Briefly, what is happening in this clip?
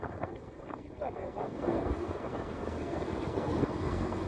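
A vehicle's engine and road noise as it drives along, a steady low rumble.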